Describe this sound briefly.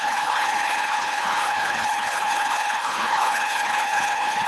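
Bench milling machine running, its small end mill cutting through aluminium bar: a steady high whine over the hiss of the cut.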